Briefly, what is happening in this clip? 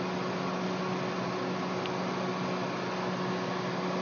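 A steady low hum under a hiss, like a fan or other running machine.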